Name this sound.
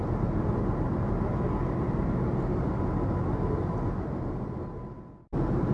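ship engine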